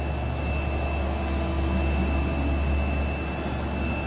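Steady low hum with a faint, constant high whine: background room tone with no distinct event.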